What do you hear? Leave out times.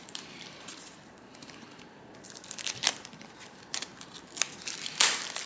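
Plastic wrap being torn and pulled off an AirPods Pro box: irregular crinkles and sharp rips.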